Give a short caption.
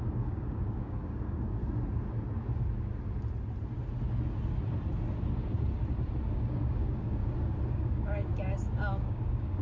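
Steady low rumble of engine and tyre road noise heard inside a car cabin at freeway speed.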